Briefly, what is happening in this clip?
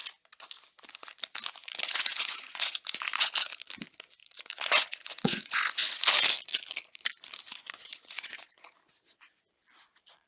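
Trading cards sliding and flicking against each other, faintly.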